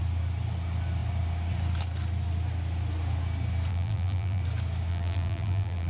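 A steady low rumble, with a few faint light clicks about one and a half seconds in and again near the end.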